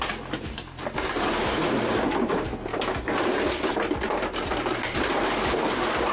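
Cardboard toy-gun box and its clear plastic tray insert being handled and unpacked: continuous rustling and crinkling with many small crackles.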